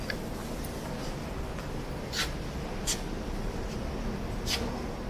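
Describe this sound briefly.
Underground metro station ambience: a steady low rumble, with four sharp clicks spread through it.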